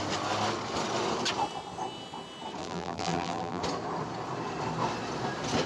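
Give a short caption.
Alexandria tram running past close by.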